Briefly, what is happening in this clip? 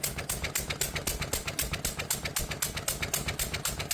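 A 1946 International Harvester Type LB 1½ hp single-cylinder stationary engine running steadily on its own.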